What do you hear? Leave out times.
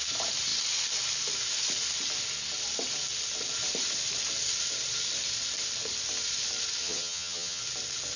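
Garlic, ginger and sliced onion sizzling in hot oil in a stainless steel wok, stirred with a wooden spatula that clicks and scrapes against the metal now and then.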